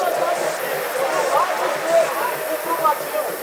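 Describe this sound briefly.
Distant voices of players and bench staff shouting and calling across an open football pitch: scattered short calls and complaints over an outdoor hum, with no close voice.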